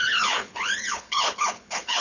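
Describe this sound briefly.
Squeaky door hinge creaking as the door is worked back and forth: a quick run of short squeaks, each rising and falling in pitch.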